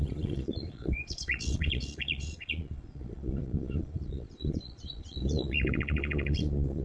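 Common nightingale singing: a run of varied sharp notes, a few short whistles, then a fast trill of evenly repeated notes about three quarters of the way in. A low rumbling noise runs underneath.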